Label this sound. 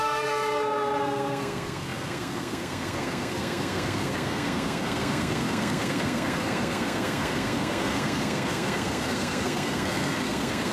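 freight train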